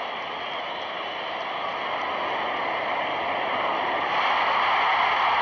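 Stadium crowd noise, a steady roar that swells about four seconds in as the goal goes in.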